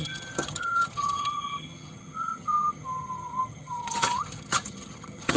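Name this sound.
whistling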